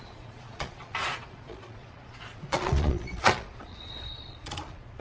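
A front door being unlatched and pushed open: a few scattered clicks and knocks, the loudest a sharp click about three and a half seconds in, followed by a brief faint high squeak.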